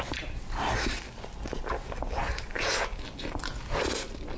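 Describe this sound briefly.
Close-miked chewing of a soft frosted donut.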